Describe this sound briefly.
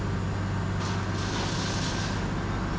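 Engine running steadily with a deep, even hum.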